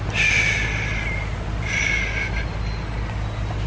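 A sleeping child's breathing close to the microphone: three soft breaths, a little under two seconds apart, over a low steady hum.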